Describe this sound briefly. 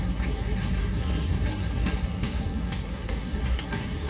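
Freight train cars rolling past at a road crossing, steel wheels rumbling and clacking on the rails.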